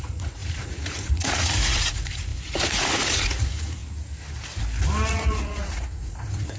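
A goat bleats once, a wavering call of under a second about four and a half seconds in. Before it, corn leaves and brush rustle and something cracks sharply as a person pushes through the cornfield.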